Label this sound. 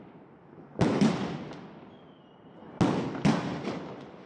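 fireworks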